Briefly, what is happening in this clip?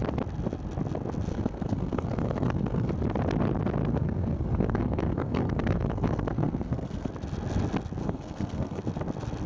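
Aprilia Pegaso 650 Strada motorcycle under way, its single-cylinder engine running with wind noise buffeting the microphone.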